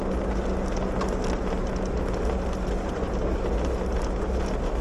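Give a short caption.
Steady driving noise from a vehicle on a wet, slushy road: low engine and road rumble with tyre hiss.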